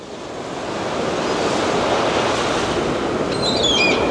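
Sea surf, a steady wash of waves, fading in over the first second or so, with a few short high chirps near the end.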